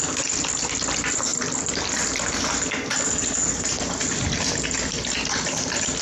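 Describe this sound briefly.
Litter of three-week-old puppies lapping milk and cottage cheese from a shared feeding dish, their first meal at weaning: many small wet laps and smacks overlapping in a dense, unbroken patter.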